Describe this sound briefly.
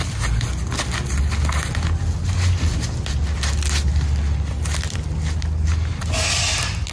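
Gloved hands rummaging through loose potting soil in a large plastic pot and pulling sweet potatoes free of their fibrous roots.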